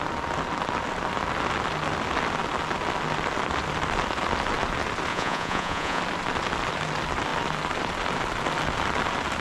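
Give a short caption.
Heavy rain falling steadily on tiled roofs and dense leaves, with rainwater running and dripping off the roof eaves.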